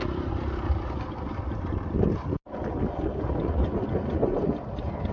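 Wind buffeting the microphone: an uneven low rumble that cuts out for an instant about two and a half seconds in.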